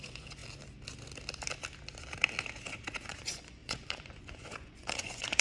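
Paper crinkling as a small folded collector's checklist leaflet is unfolded and handled, an irregular run of small crackles that grows busier about a second in.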